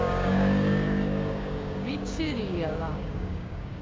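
An engine running close by, a steady low drone that is loudest in the first second or two, with people's voices over it.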